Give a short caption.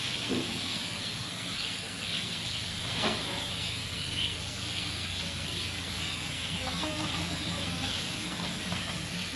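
Rural outdoor ambience: birds and insects chirping steadily over a low steady hum.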